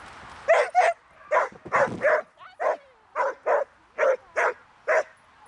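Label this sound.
dog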